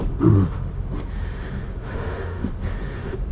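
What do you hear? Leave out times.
Pickup truck engine idling steadily, a low even hum.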